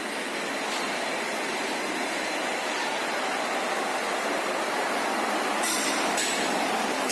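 Steady, loud mechanical noise, a continuous rushing roar of running machinery, with some higher rattling near the end.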